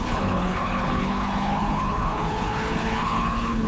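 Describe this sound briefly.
Renault Clio 172's 2.0-litre four-cylinder engine heard from inside the cabin at track pace, revving up through the gears and dropping in pitch at each change.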